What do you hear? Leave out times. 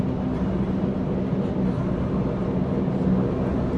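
Interior running noise of a Tokyo Metro 9000 series subway car under way: a steady low hum over a continuous rumble of wheels on rail.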